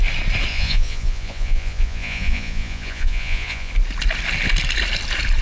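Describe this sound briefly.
Shimano Stradic spinning reel being cranked during a lure retrieve, a soft whirring that comes and goes in uneven spells, over light water lapping.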